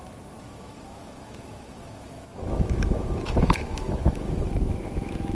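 Loud rumbling and knocking handling noise on a body-worn camera's microphone as the wearer moves, starting about two seconds in and cutting off sharply just before the end; before it only a quiet background.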